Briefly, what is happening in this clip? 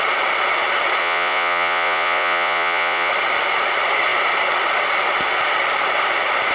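Steady, even hiss with a faint steady whine in it, unchanging throughout.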